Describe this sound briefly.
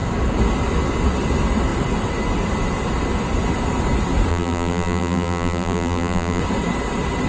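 Light rail car running along the track, heard from inside the car: a steady rumble of wheels on rail with a faint steady high whine.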